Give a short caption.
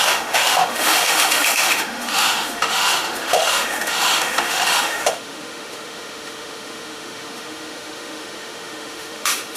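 Metal clatter at a bench drill press and arbor press while stainless steel threaded inserts are assembled.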